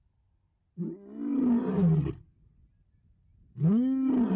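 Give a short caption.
Lion roaring.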